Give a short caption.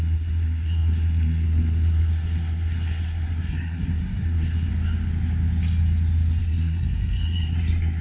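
Street traffic ambience: a steady low rumble of vehicles.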